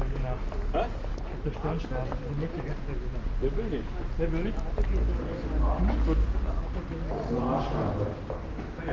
We are joining here a guided tour through the city’s art and artists’ quartiers, the “Martin-Luther Viertel” in Hamm. Chairman Werner Reumke leads members of the area’s support associations (“Förderverein des Martin-Luther-Viertels”) through the neighborhood. Only two weeks to go till the big annual Arts-Festival “La Fete”…
Wir folgen hier einer ausserordentlichen Stadtführung durch das Martin-Luther-Viertel, das Kunst und Künstlerviertel der Stadt. Werner Reumke, Vorsitzender des Fördervereins begeht das Quatier zusammen mit Vereinsmitgliedern. Nur noch zwei Wochen bis zum grossen jährlichen Kunst- und Kulturfest “La Fete”…
recordings are archived at: